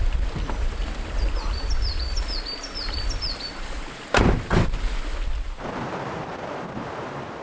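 Wind buffeting the microphone with a low rumble, while a small bird sings a quick run of high descending chirps. Two sharp knocks come about half a second apart near the middle. After that there is a steadier rush of wind through tree leaves.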